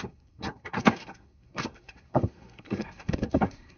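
Scattered, irregular knocks and clicks of plywood panels and a cordless drill being handled on a wooden workbench during box assembly, with no drill motor running.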